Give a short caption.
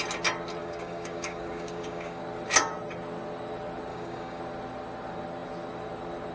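Metal hand tools clicking and clinking against metal during suspension work.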